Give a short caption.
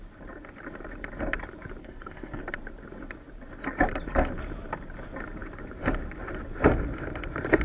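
Wind buffeting the microphone of a camera mounted on a Wills Wing Sport 2 hang glider, with irregular sharp knocks and rattles from the glider's frame and sail as it is walked over rough ground.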